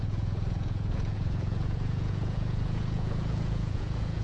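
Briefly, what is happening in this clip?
Motorcycle engine running as the bike climbs a muddy, snowy track, under wind and road noise.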